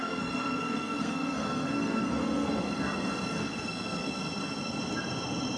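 Siemens Class 700 electric multiple unit arriving at the platform and running slowly past, its wheels rumbling under several steady high-pitched whines; the rumble is loudest about two seconds in.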